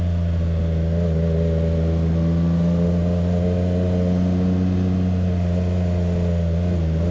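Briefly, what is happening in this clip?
2022 Triumph Trident 660's inline three-cylinder engine through a GPR full exhaust with the dB-killer baffle removed, under way on the road. It pulls up through several gears.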